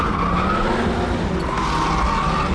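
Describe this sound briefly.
Ford Mustang V8 revving up and down hard while drifting, heard from inside the cabin. The tyres squeal in several long slides.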